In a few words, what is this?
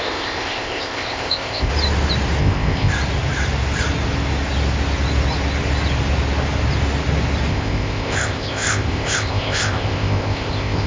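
bird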